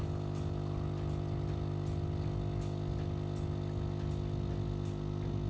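Philips 2200 series espresso machine's vibratory pump humming steadily as it pushes water through the brewing unit for an espresso, with a faint tick about every three-quarters of a second.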